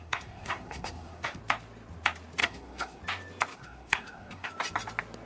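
Knife slicing small red chillies on a wooden cutting board: sharp taps of the blade on the wood, about three or four a second, a little uneven.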